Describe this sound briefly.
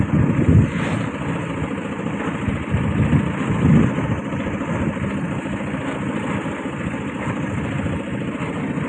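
A construction site: an engine runs steadily.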